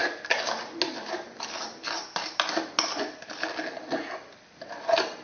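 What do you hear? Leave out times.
A metal spoon repeatedly scraping and clinking against a glass mixing bowl while scooping thick whipped cream out into a steel bowl: many short, irregular clinks and scrapes.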